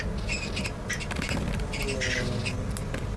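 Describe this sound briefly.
Acrylic paint marker tips drawing wavy swatches on notebook paper: short squeaky, scratchy strokes in quick bursts with a few sharp clicks.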